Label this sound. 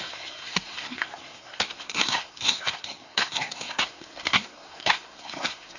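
mud splashing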